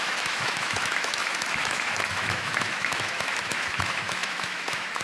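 Large audience applauding: a dense wash of hand claps that tapers off slightly toward the end.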